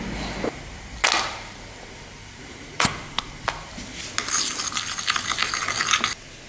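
A stick scraping rapidly around a plate, stirring two blobs of glue together, a run of quick scratchy strokes that stops suddenly. A few sharp clicks come before it.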